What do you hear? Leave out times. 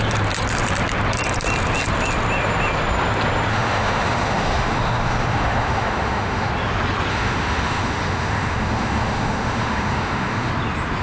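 Outdoor street ambience: a steady hush of distant traffic, with a few faint bird chirps.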